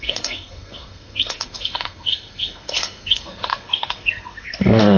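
Scattered computer mouse clicks and key taps, with small birds chirping in the background. Near the end comes a short, louder low hum lasting about half a second.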